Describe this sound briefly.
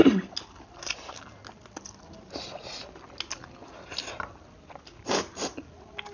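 Close-up eating sounds of spicy instant noodles being slurped and chewed, with wet smacks and clicks.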